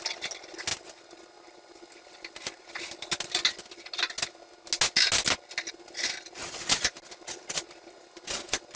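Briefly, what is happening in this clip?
Scattered clicks and taps of 12-gauge electrical cable and a small hand tool being handled at a breaker panel.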